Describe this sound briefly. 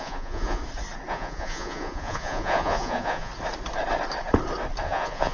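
A climber breathing hard while scrambling up rock.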